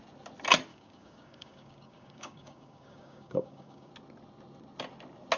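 Transport of a Marantz SD240 cassette deck clicking as its front-panel buttons are pressed: about five separate sharp clicks, the loudest about half a second in, over a faint steady hum.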